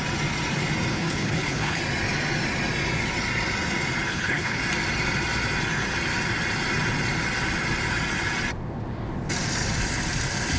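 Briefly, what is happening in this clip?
Steady road and engine noise of a car driving, heard from inside the cabin, with a low rumble.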